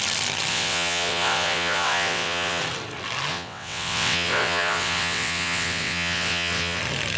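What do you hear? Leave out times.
Several demolition derby pickup trucks' engines revving up and down again and again as the trucks drive and ram each other, over a dense background of crowd noise.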